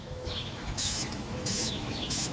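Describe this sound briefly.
Aerosol spray-paint can spraying in short hissing bursts, often two or three in quick succession, with pauses between.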